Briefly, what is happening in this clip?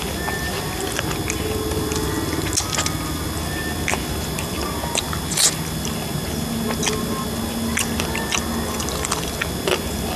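Chewing, and rice being mixed by hand on a stainless steel plate, with a few sharp clicks of fingers against the steel scattered through.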